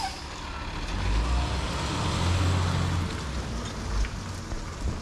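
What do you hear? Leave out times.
Garbage truck running, with repeated clanks and knocks.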